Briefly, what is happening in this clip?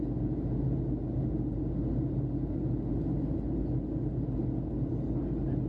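Steady cabin noise of a Boeing 737-800 in flight, heard from a seat behind the wing: its CFM56 turbofan engines and the airflow over the fuselage make a constant low drone with a steady hum.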